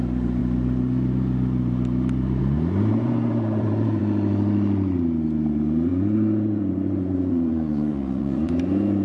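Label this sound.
car engine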